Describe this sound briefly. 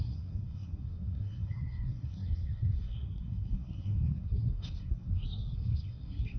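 Birds chirping on and off over a steady low rumble.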